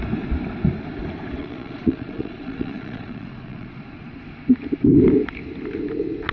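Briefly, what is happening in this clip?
Muffled underwater water noise picked up by a snorkeler's camera: low sloshing and gurgling surges with scattered clicks and knocks.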